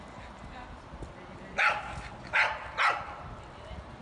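A dog barking three times, short barks: the first about two seconds in, then two more close together.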